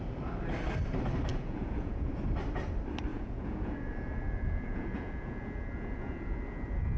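A container freight train's wagons rolling past, a steady rumble with a few clacks of wheels over rail joints, growing quieter as the last wagons go by. A faint steady high tone comes in about three and a half seconds in.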